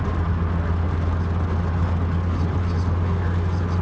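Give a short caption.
Steady low drone of a car's engine and tyres heard from inside the cabin while driving at road speed.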